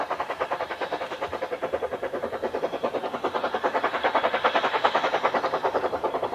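Ffestiniog Railway narrow-gauge steam locomotive working a train, its exhaust beating in a rapid, even chuff. The beats grow louder about four seconds in, then ease a little.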